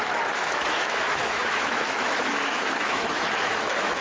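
Large audience and performers applauding steadily in a theatre hall.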